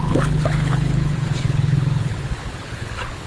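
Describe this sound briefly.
Shallow water running over a concrete weir apron, with a few short sharp ticks scattered through.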